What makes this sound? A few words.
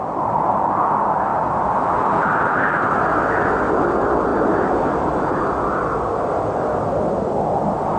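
wind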